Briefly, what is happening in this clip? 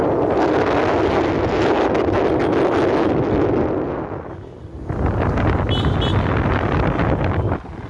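Motorcycle ride through town traffic: wind rushing over the microphone over the engine and road noise.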